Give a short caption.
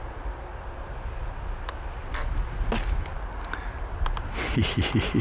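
Brushless electric motor and pusher propeller of a foam RC biplane (a Bix 3 with an added Bixler 1 wing) whining as it flies past.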